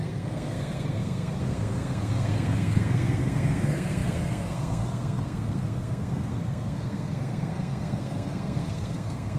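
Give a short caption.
Road traffic: engines running steadily.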